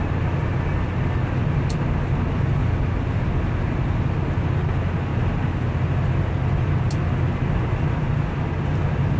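Mazda 6 driving along a wet road, heard from inside the cabin: a steady rumble of engine and tyres with road hiss. Two brief faint ticks come about one and a half and six and a half seconds in.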